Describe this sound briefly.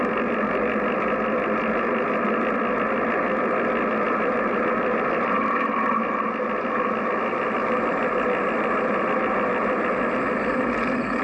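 Steady wind and road rush on a bicycle-mounted camera riding a paved trail, a constant noise with no breaks.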